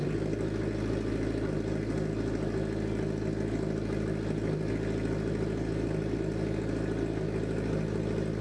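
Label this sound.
motorcycle engine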